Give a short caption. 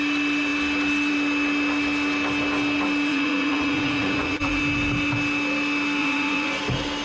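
Makita cordless wet/dry vacuum running with a steady whine, vacuuming out the furnace's burner chambers.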